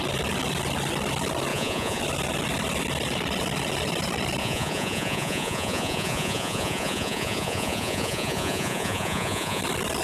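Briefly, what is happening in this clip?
Helicopter in flight: loud, steady engine and rotor noise.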